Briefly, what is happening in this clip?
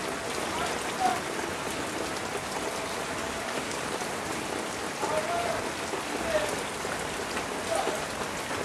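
Steady rain falling on corrugated metal roofing: a dense, even hiss with many scattered sharper drop ticks.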